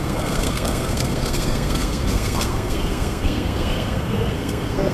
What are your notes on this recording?
A little quarrel between Crows and Magpies.